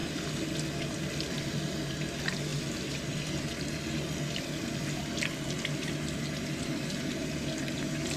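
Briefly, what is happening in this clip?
Bathroom sink tap running.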